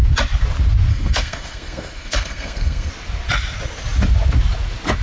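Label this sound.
hoe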